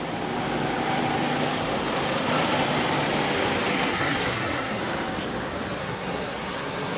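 Road traffic: a car engine passing by over a steady traffic hum, growing louder about half a second in and easing off toward the end.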